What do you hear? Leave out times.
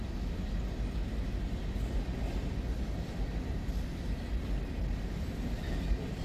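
Freight train boxcars rolling past on the track: a steady, low-pitched noise of steel wheels on rail that does not let up.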